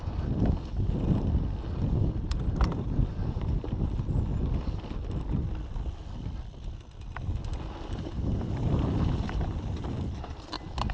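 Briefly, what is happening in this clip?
Mountain bike riding fast down dirt singletrack, picked up by an action camera on the bike: a steady rumble of tyres on dirt and the rattle of the bike, with wind rushing over the microphone, rising and falling in strength. Sharp clicks and knocks come through now and then.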